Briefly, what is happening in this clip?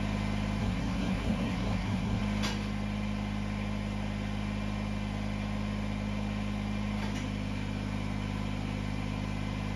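Kubota BX compact tractor's three-cylinder diesel engine running steadily.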